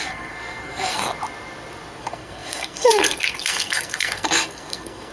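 A baby slapping and splashing bathwater with both hands: a quick, loud flurry of splashes starting about three seconds in and lasting a second and a half, opening with a short falling squeal from the baby.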